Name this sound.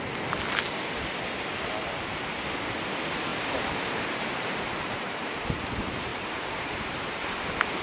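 wind and surf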